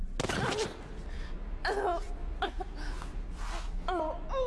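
A woman gasping and crying out in pain: a sharp gasp about half a second in, then a string of short, strained cries and whimpers, over a low steady hum. The cries are an actress's portrayal of agony.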